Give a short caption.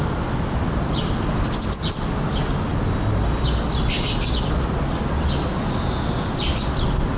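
Small birds chirping outdoors: short, high chirps come and go throughout.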